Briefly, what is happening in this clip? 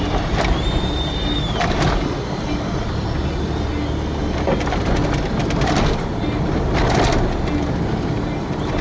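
Cabin noise of a Toyota Fortuner SUV driving on a rough dirt track: a steady engine hum and tyre noise on gravel, with sharp knocks and rattles as it goes over bumps.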